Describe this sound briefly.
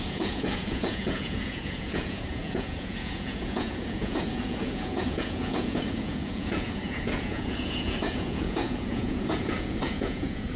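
A steam-hauled passenger train rolling slowly past, its coach wheels clicking over the rail joints in an uneven run of sharp clacks.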